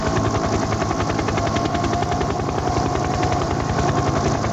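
Helicopter rotor beating steadily, a rapid, even chop.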